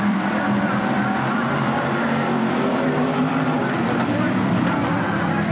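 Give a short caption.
A pack of UMP street stock race cars with V8 engines racing together. Several engines sound at once, their pitch rising and falling continuously as the cars accelerate and lift through the turns.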